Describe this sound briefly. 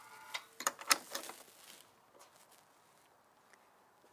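Electric hoist motor winching up a wooden ramp loaded with a rooftop tent.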